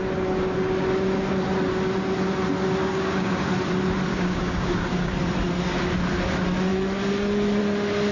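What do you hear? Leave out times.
Self-propelled forage harvester and the tractor beside it running under load while chopping corn: a steady machine drone whose held tones waver in pitch.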